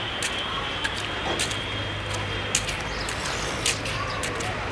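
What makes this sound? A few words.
traffic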